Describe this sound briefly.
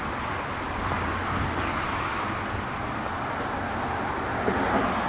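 Town street traffic running steadily, swelling as cars pass on the road.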